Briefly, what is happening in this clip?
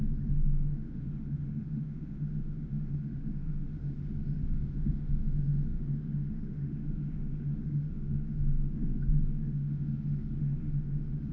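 A car driving, heard from inside the cabin.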